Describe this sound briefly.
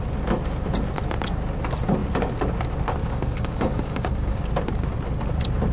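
Close-up eating sounds: mac and cheese being chewed, with a plastic fork clicking and scraping in a paper cup, as irregular small clicks and smacks over a steady low rumble.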